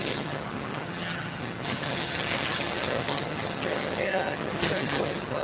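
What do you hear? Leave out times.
Trash rustling and knocking against a metal dumpster as it is picked through with grabber tools.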